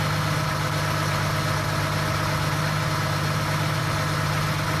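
Ford Transit 2.0i DOHC petrol four-cylinder engine (NSF/NSG/NSH) idling steadily, with an even, unchanging hum.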